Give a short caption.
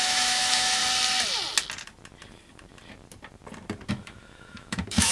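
Makita cordless drill-driver unscrewing screws from a plastic iron housing.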